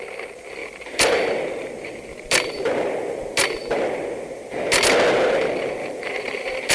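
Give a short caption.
Paintball markers firing.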